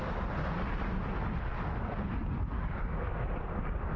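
Jet airliner engine noise: a loud, steady rumble.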